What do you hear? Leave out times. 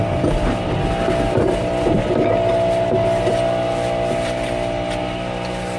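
A van's engine idling with a steady hum.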